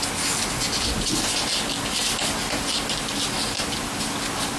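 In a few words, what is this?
paper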